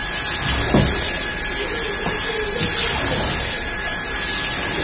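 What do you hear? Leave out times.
Water spraying onto a wet rug while a rubber squeegee is pushed across the pile, sweeping soapy water off it: a steady hiss of spray and running water, with a few soft scrapes and knocks.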